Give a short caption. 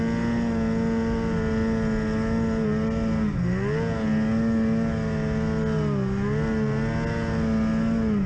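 Polaris Axys snowmobile engine running at high, steady revs.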